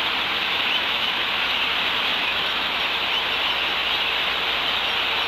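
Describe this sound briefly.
Steady, even hiss of background noise, with no calls or distinct sounds standing out.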